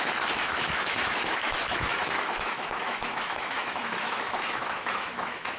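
Audience applauding, a dense patter of many hands clapping that gradually thins out and fades toward the end.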